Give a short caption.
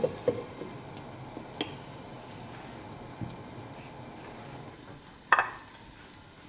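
Metal pots, pans and utensils clanking and clattering over the faint steady sizzle of peppers sautéing in a pan.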